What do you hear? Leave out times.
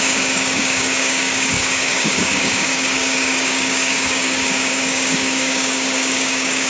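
Fiber laser marking machine running with a steady fan whir and an even hum.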